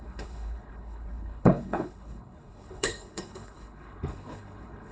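Red plastic salad servers knocking and clinking against a glass salad bowl and a plate as salad is served: about six separate sharp knocks, the loudest a little under two seconds in.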